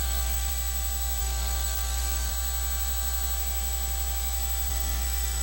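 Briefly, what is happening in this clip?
Steady low electrical hum with a constant hiss and a few faint fixed tones; no hoofbeats, voices or other events stand out.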